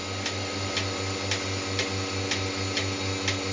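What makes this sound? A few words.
milking machine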